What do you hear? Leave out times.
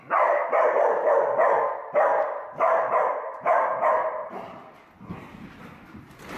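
Dachshund play-barking.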